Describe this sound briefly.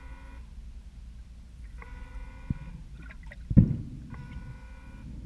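Underwater sound.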